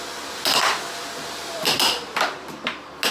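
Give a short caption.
Tabletop air hockey rally: the plastic puck clacking against the mallets and the table's rails in sharp, irregular knocks, sometimes several in quick succession, over a steady hiss.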